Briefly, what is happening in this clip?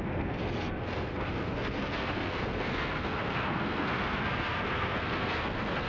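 Heavy wind noise buffeting the microphone while riding a motorcycle at speed.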